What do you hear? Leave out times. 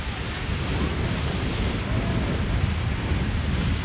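Beehive Geyser erupting: its jet of water and steam gives a steady, deep rushing noise without a break.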